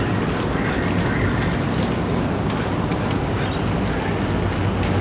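Steady rain falling in the garden, an even hiss with a few light drip ticks, and a faint high tone about a second in.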